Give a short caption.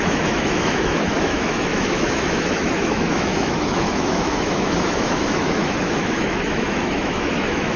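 Steady rushing of water released through a dam's open spillway gates, churning in white rapids around rocks below.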